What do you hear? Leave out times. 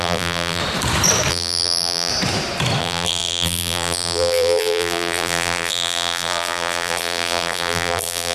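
Basketball bouncing on a hardwood gym floor during a game, with short high sneaker squeaks and players' voices calling out.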